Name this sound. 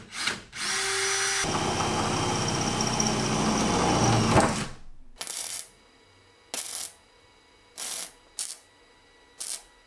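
rotary tool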